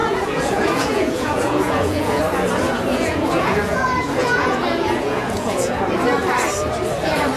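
Crowd chatter: many people talking at once, with no single voice standing out.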